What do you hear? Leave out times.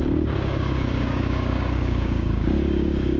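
KTM dirt bike engine running under throttle, its pitch stepping up and down several times.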